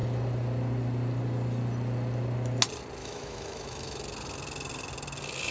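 Old Westinghouse electric motor running with a steady low hum while it spins a repulsion-induction motor's short-circuiting necklace, fitted with a new spring, on an arbor. About two and a half seconds in it is switched off with a click. A quieter, high whirring follows as it coasts, growing louder and then cutting off abruptly near the end.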